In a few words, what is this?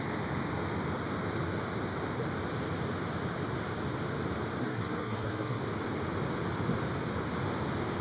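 waterfall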